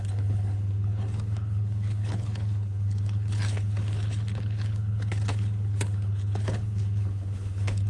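A vehicle engine idling steadily, with scattered sharp clicks and clanks of small scrap metal pieces being picked up and handled.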